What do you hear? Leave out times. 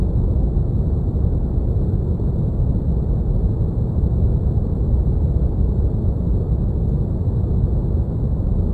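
Spaceship cockpit ambience: a steady deep rumble like brown noise, with faint high steady tones above it.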